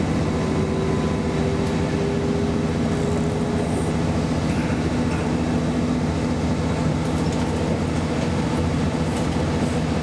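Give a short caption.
Cabin sound of a JR KiHa 40 series diesel railcar pulling away and gathering speed.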